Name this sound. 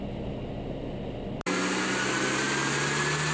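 car engine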